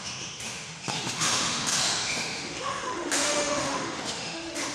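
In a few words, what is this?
badminton racket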